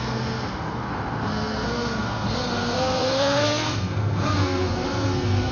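GV Mammoth nitro RC monster truck's small two-stroke glow-fuel engine running and revving as the truck is driven: the pitch climbs to its loudest about three seconds in, drops sharply just after, rises again briefly and then settles into steadier running.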